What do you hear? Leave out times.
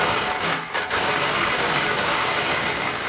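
Cordless ratchet with a 15 mm socket running down the nut of an exhaust band clamp.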